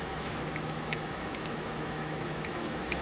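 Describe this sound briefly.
Steady open-air background noise with a low hum, broken by scattered sharp clicks and taps.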